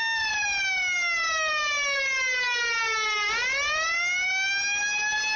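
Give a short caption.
Old-model S0 electric motor siren wailing.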